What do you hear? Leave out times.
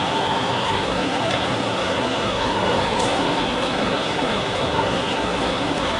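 A saucepan of Coca-Cola at a rolling boil, bubbling steadily as the water boils off, with a faint steady tone underneath.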